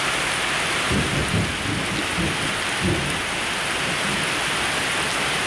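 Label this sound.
thunderstorm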